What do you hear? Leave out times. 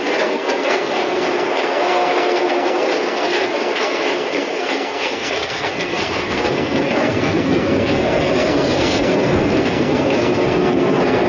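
Six-car electric train of two coupled JR West 115-series sets approaching and rolling past, its wheels clicking over the rail joints. The sound grows steadily louder as the train draws near and passes close by.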